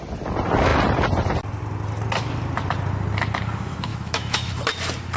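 Wind gusting on the microphone, swelling loudest a little past one second. Then a run of sharp, irregular clicks and knocks from a skateboard on pavement, over a low steady hum.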